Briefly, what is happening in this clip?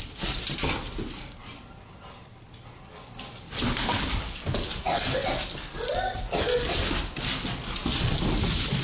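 Rottweiler puppy's claws scrabbling and skittering on a tile floor in bursts as it chases.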